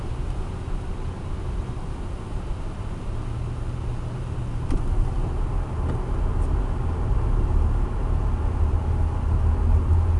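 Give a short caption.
Road noise inside a moving car's cabin: a steady low rumble of engine and tyres on wet pavement.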